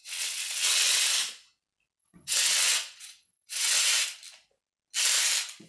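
Small wind-up toy train being wound: five short bursts of dense ratcheting clicks, one for each twist of the winder, with brief pauses between them. A low thump near the end.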